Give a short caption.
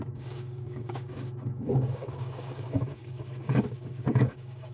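Dishwashing at a stainless steel kitchen sink: tap water running and splashing while a pot lid, a metal pot and a cloth are scrubbed and rinsed, with many clatters and knocks of metal dishware. A steady low hum sits underneath throughout.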